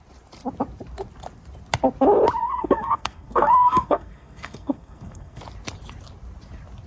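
Hens clucking while pecking from a plastic cup: a few short clucks, then two longer, louder calls about two and three and a half seconds in, with scattered sharp taps of beaks against the cup.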